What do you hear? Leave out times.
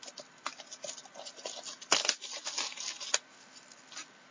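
A hobby knife scratching and clicking as it slits shrink-wrap on a cardboard box.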